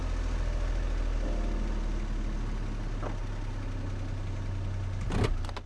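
Car engine idling, heard from inside the cabin as a steady low rumble. Near the end come a few sharp clicks as the gear selector is moved, then the sound cuts off suddenly.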